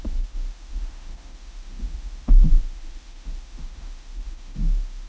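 Irregular low thumps and rumble from a fishing kayak rocking on the sea, picked up by a camera mounted on the hull. A sharper, louder knock comes a little before halfway.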